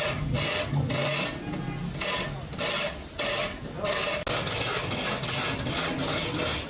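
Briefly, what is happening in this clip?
Hand filing or rasping.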